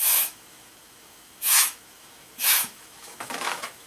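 Three short, sharp puffs of breath blown through a drinking straw to push wet watercolour paint across the paper, followed by a softer rustle near the end.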